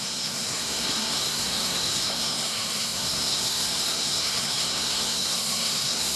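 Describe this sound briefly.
Hanfa HFW200L water well drilling rig working in hard rock: a steady engine hum under a loud, even hiss.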